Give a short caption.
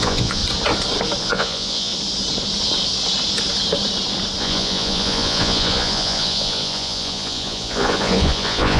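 Mountain bike rolling along a dirt trail.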